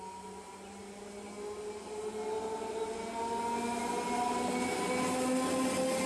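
Old-model EMU electric local train approaching and running past, its electric motors giving a whine that climbs steadily in pitch as the train gathers speed. Under it the rumble of wheels on rail grows louder as the train comes close.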